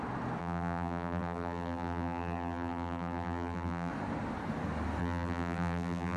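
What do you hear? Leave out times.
Steady background noise.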